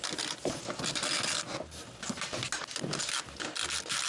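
A 10 mm socket on a hand ratchet backing out a screw from the plastic frunk tub: irregular metallic clicks and clinks, with short stretches of scraping about a second in and near the end.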